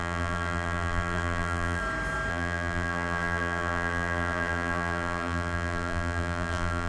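Steady electrical hum with several high, unchanging tones over a low rumble, from the laboratory equipment running a plasma column in a vacuum chamber.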